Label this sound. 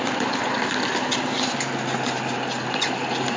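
basketball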